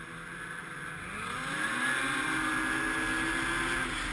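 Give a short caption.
Snowmobile engine accelerating hard.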